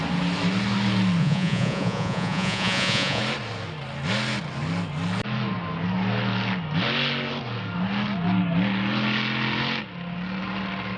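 Raminator monster truck's supercharged V8 revving hard, its pitch rising and falling again and again, with short bursts of hiss over it.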